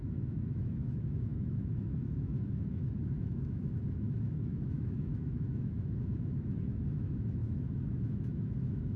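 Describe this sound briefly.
The cabin of a Boeing 737-900ER in its climb after takeoff: the CFM56-7B engines and rushing air make a steady, loud, low roar, heard from a seat over the wing.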